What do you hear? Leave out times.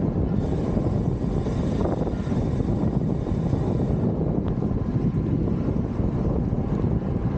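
Wind buffeting an action camera's microphone while riding at about 45–50 km/h.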